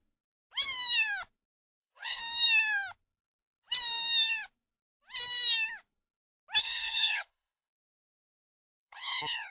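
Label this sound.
kitten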